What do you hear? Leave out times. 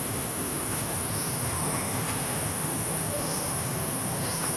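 Outdoor ambience of a steady, high insect drone, with a few short, high rising chirps scattered through it.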